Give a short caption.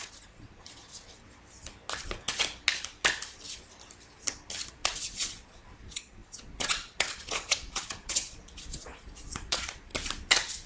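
A large tarot card deck being shuffled and handled, a long irregular run of sharp card clicks and slaps, some in quick clusters.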